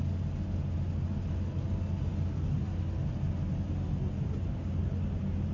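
Steady cabin noise of a parked airliner just after landing: a constant low hum with a hiss of air over it.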